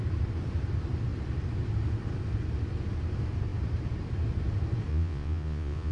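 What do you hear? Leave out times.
Steady low rumble of slow-moving city road traffic, with engines of cars and motorbikes running close by.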